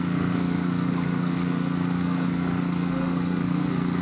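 Small petrol engine of a portable hydraulic power pack running at a steady speed, driving the pump for the jacks used to rerail a derailed wagon.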